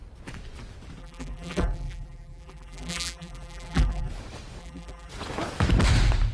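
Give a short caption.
Dull thuds and shuffling of bodies and feet on a training mat during a self-defence demonstration: several separate knocks.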